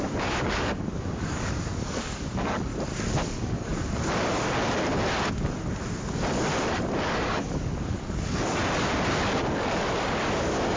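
Wind buffeting the microphone over the rush and splash of sea water along the hull of a sailing yacht under way, loud and gusting.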